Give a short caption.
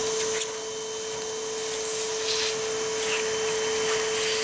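Bee vacuum motor running with a steady whine as honeybees are sucked off a piece of comb through the hose, with short rushes of air at the nozzle.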